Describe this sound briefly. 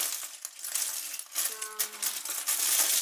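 Loose plastic Lego bricks clattering and rattling as hands dig through a big plastic storage bin full of them.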